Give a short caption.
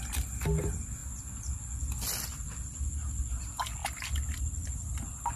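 Scattered scrapes, clicks and knocks of a stick and hands digging into a hole in cracked dry mud.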